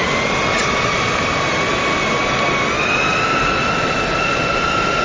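Tracked rescue robot's electric drive motors whining as it climbs onto a pipe obstacle under load. The steady whine steps up in pitch just after the start and again about two and a half seconds in, over a steady background hiss.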